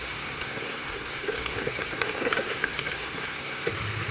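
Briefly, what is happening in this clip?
Vehicles passing on a flooded, wet street, their tyres hissing through the water, with scattered small ticks.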